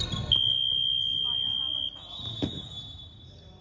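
Basketball scoreboard buzzer sounding one steady high tone for about a second and a half, marking the end of the quarter, followed by a fainter tone that fades out. A single sharp knock, like a ball bounce on the hardwood floor, comes about two and a half seconds in.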